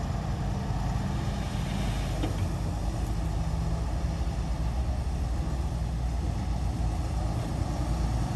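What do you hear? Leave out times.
Heavy diesel earthmoving machinery running steadily under work.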